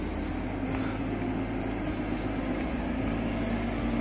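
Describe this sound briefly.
Train engine idling.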